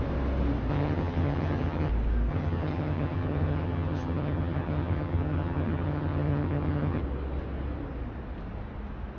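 Street traffic: a nearby vehicle engine's steady low rumble over road noise, dropping away about seven and a half seconds in.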